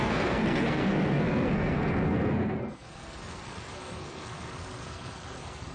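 Heavy tropical-storm rain pouring down, a loud, even hiss; about two and a half seconds in it cuts off to a quieter steady rush of floodwater running through a street.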